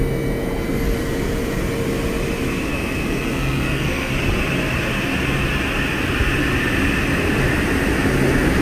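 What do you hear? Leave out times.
M8 electric commuter train pulling out of the station, wheels rumbling on the rails with a faint motor whine that rises in pitch as it gathers speed.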